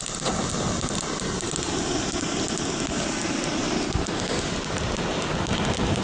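Dry reeds and dead grass burning: irregular sharp crackles and pops over a steady low rushing noise.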